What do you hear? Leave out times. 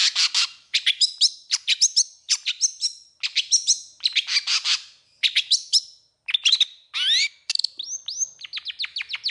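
Caged long-tailed shrike (pentet) calling hard in long, rapid bursts of short, loud notes with brief gaps between bursts. This is the agitated, full-voiced singing that keepers use to provoke other shrikes.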